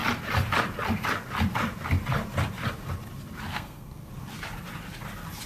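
Microfiber cloth wiping back and forth over marble tiles in quick rubbing strokes, about four or five a second, dying away about three and a half seconds in.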